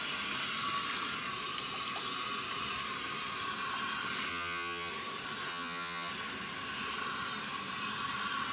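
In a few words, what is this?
water tap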